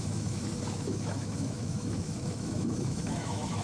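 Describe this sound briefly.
Boat's outboard motor running steadily at low trolling speed, a constant low hum.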